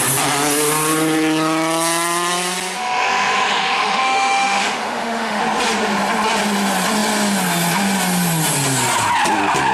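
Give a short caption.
Peugeot 208 T16 R5 rally car's turbocharged four-cylinder engine revving hard through corners, its pitch climbing and dropping again and again with gear changes and lifts, with tyres skidding on tarmac.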